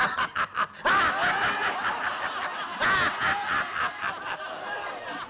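A group of men laughing loudly together, breaking out all at once with many voices overlapping.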